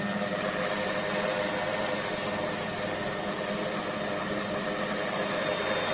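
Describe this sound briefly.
Scale radio-controlled model helicopter running: a steady engine whine over rotor noise, continuous, swelling and easing slightly as it moves.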